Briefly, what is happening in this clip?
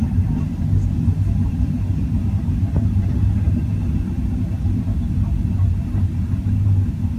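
Loaded coal hopper cars of a freight train rolling past, a steady low rumble of wheels on the rails.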